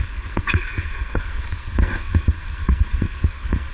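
A man chugging a can of beer: irregular swallowing gulps, a few every second, over a steady low hum.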